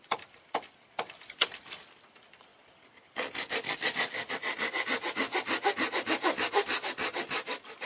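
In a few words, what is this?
hand saw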